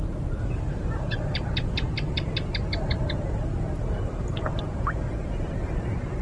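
A bird calling a fast run of about a dozen short, high notes, about five a second, over a steady low rumble.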